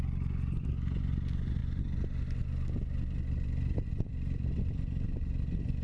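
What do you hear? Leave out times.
Tuned Mitsubishi Lancer Evolution X on E85.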